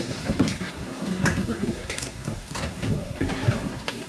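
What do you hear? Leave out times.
Auditorium room noise as people move about: scattered, irregular clicks and knocks under a faint murmur of voices.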